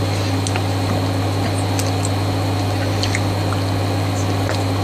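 A person eating ice cream with a spoon from a pint container: faint mouth and chewing sounds with a few scattered small clicks, over a steady low hum.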